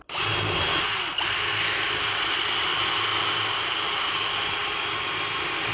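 Cordless drill running steadily as it bores a small hole into a drywall wall. It starts a moment in and dips briefly at about a second and a half.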